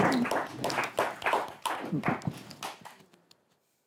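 A small group of people applauding by hand. The clapping dies away about three seconds in.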